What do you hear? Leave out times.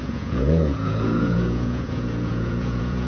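Suzuki GSX-S1000's inline-four engine running steadily while riding.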